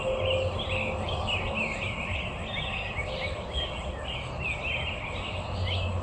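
Many small birds chirping at once in the morning chorus, quick descending chirps overlapping several times a second, over a low steady hum.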